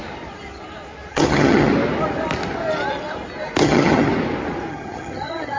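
Fireworks going off: two loud bangs, about a second in and near three and a half seconds in, each followed by a long rolling echo that fades away, with a couple of smaller pops. Crowd voices carry on underneath.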